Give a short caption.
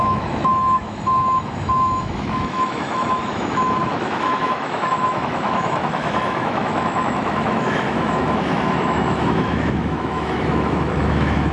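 Heavy diesel road-work machinery and dump trucks running steadily.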